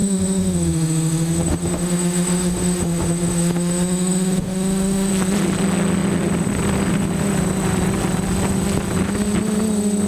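Quadcopter's electric motors and propellers whirring, heard from a camera mounted on the craft. The steady pitch drops about half a second in, rougher rushing noise comes in through the middle, and the pitch rises again near the end.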